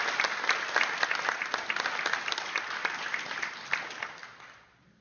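Small audience applauding, the clapping dying away over the last second or so.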